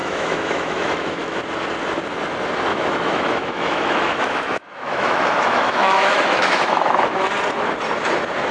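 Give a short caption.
Road traffic on a busy street: engines and tyres in a steady, dense rumble, heard while travelling with the traffic.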